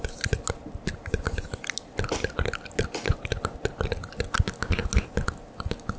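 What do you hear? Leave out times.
Wet mouth sounds right up against a microphone.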